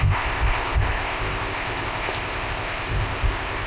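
Room tone from the microphone: a steady hiss with an uneven low rumble underneath and a few faint low bumps in the first second.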